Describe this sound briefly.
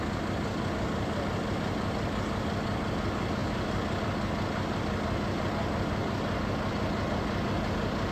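Fire engine's diesel engine running steadily, a constant hum with a low rumble.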